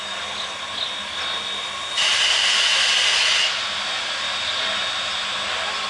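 A burst of hissing steam from the SNCF 141 R Mikado steam locomotive, about a second and a half long, starting about two seconds in and cutting off suddenly over a faint steady background hiss.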